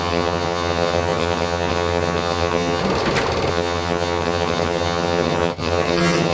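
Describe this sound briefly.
Film projector running with a steady mechanical whirr and hum.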